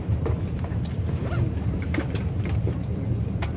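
Steady low rumble of an airliner cabin, with scattered light clicks and knocks from passengers and their bags moving in the aisle.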